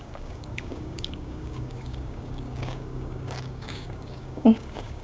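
Close-miked crunchy chewing of fresh leafy vegetables and spicy silkworm-pupa salad, over a steady low hum. One short, much louder sound about four and a half seconds in.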